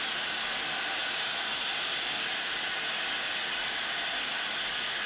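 A4 Pacific steam locomotive 60019 Bittern and its train passing, heard as a loud, steady hiss with no distinct exhaust beat.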